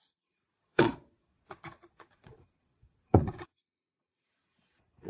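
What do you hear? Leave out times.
Scattered knocks and clunks of a metal bucket and pails being handled and set down.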